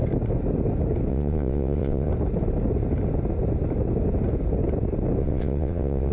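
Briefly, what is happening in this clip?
Motorcycle riding at low speed: steady wind noise on the microphone mixed with the bike's engine running.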